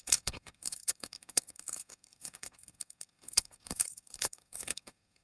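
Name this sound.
wiring handling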